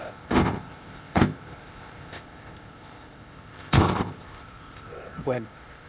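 Ambulance rear doors being shut: three thuds, about half a second in, about one and a half seconds in, and the loudest at about four seconds, over a steady low hum.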